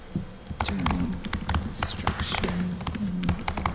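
Typing on a computer keyboard: a quick, irregular run of key clicks, with a few soft voice sounds among them.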